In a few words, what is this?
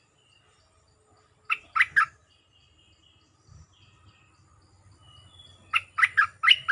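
bulbul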